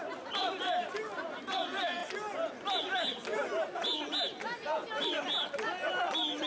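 Crowd of mikoshi bearers chanting together in a steady rhythm as they carry the portable shrine. A high, short double note repeats about once a second, keeping time with the chant.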